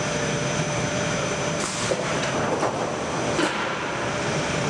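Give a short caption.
Steady din of a glued-laminated timber beam production line.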